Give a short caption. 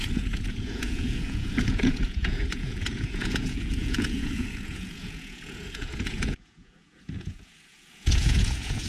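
Mountain bike ridden fast down a leaf-covered dirt trail: heavy wind noise on the microphone, with tyres running over dry leaves and twigs and the bike rattling in many sharp clicks.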